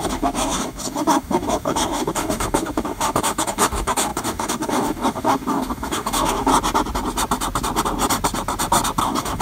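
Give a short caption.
Felt-tip marker scribbling on paper in quick back-and-forth strokes as it colours in.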